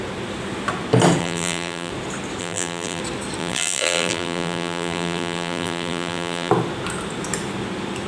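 Kitchen utensils knocking on bowls and a plastic popsicle mould: a steel ladle and spoons clinking. There are a few light knocks, then two sharp clinks close together about three and a half seconds in as the ladle is set down in a plastic bowl, and another knock about six and a half seconds in.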